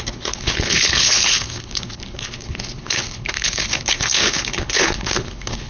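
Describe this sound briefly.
Foil wrappers of Panini Prizm football card packs crinkling and tearing as the packs are ripped open by hand, in repeated irregular bursts.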